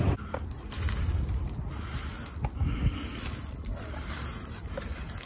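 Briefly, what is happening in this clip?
Footsteps crunching and shuffling through deep dry leaf litter.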